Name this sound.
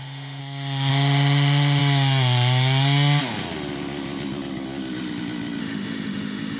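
chainsaw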